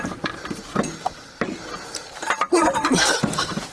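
Irregular knocks, clinks and scrapes of a steel dual truck wheel being worked loose and pulled off its hub studs, with a short voice sound about three seconds in.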